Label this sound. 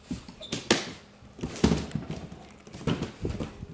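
thumps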